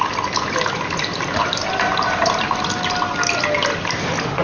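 Diesel fuel trickling and dripping faintly from a used fuel filter into a plastic bucket of fuel.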